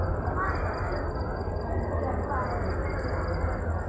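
A diesel-electric locomotive engine running at a distance, a steady low rumble, with a few faint calls in the background.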